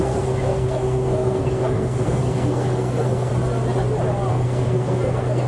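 Running noise heard inside a Tobu 8000 series motor car (MoHa 8850) travelling at steady speed: a constant low drone with rumble under it, unchanging throughout.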